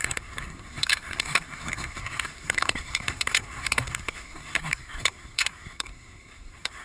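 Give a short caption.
Skis running through fresh powder snow, a steady hiss and scrape dotted with many quick irregular clicks and knocks, heard from a helmet- or body-mounted GoPro camera.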